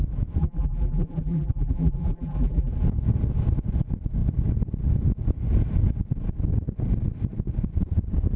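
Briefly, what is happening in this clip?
Honda CBR250R's single-cylinder engine running at a steady cruise on the highway, under a constant rush of wind and road noise at the camera.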